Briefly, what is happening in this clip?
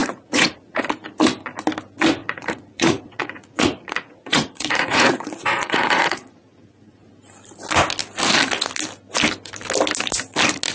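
Glossy clear slime being pressed, folded and squished by hand: a rapid, irregular run of many short sticky clicks and pops.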